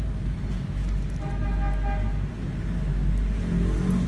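Steady rumble of road traffic, with a vehicle horn sounding once for about a second in the middle.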